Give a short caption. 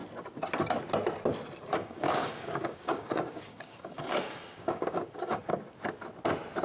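Irregular clicks and knocks of hard plastic and metal as a fuel pump and level sender unit's plastic flange is pressed down into the tank seal against its spring and its metal lock ring is handled around the tank opening.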